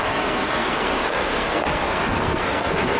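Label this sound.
footsteps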